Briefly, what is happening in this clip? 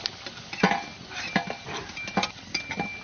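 Flat metal spatula scraping and tapping in an iron kadhai as fried potato pieces are lifted out of hot oil and set on a steel plate, with short metallic clinks and a faint sizzle of the oil.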